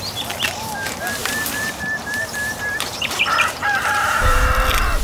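Birds calling outdoors: a run of about eight short, evenly spaced high notes, among lower arched calls and scattered chirps. A low rumble comes in near the end.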